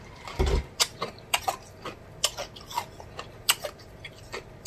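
A man's lip smacks and mouth clicks while he savours a sip of a drink: about a dozen short, sharp clicks at irregular intervals, with one low thud under a second in.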